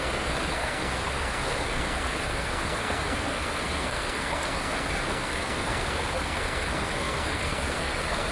Linquan Lane, Taipei - the streams